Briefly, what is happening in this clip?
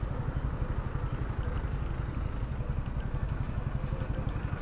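TVS Apache RTR 200 4V's single-cylinder, oil-cooled engine running steadily as the motorcycle is ridden through traffic.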